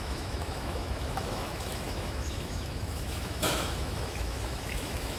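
Steady rush of sea waves and wind on the microphone, with one short, louder rushing burst about three and a half seconds in.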